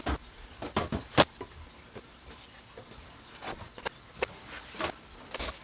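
Plastic tubs, bottles and jars being picked up and set down on a kitchen countertop: a string of irregular knocks and clatters, the sharpest about a second in.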